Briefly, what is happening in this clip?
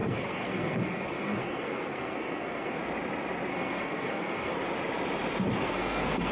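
Road traffic heard from inside a car stopped in traffic on a wet road: a steady hum with a few short dull thumps.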